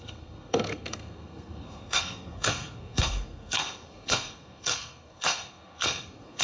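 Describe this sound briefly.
Small hammer driving an earth ground rod into wet ground. A few light knocks come first.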